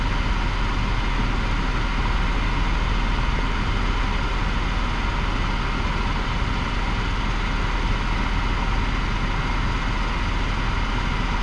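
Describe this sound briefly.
Helicopter in cruise flight heard from inside the cabin: a steady, unbroken drone of engine and rotor with a constant high whine over it.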